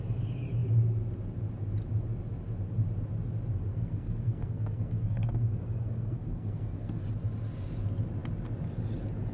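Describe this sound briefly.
Car driving: a steady low rumble of road and engine noise with no change in pace.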